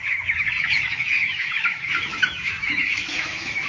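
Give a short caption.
A large flock of young white broiler chickens calling all together in a dense, constant high chorus, with a few louder calls standing out.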